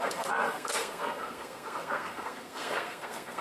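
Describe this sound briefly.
A German Shepherd and a Siberian Husky panting while they play-wrestle, with irregular scuffling of paws and bodies on a fleece dog bed and a few sharper knocks.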